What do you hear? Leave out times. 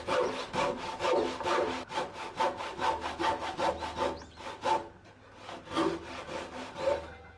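A knock on a Japanese pine beam.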